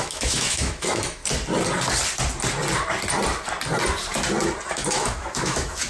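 Great Dane whining and vocalizing while it prances around, with many quick knocks of its paws and nails on a hardwood floor.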